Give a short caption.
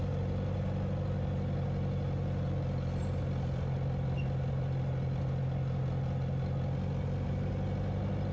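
Case 450C crawler dozer's diesel engine running steadily while finish grading.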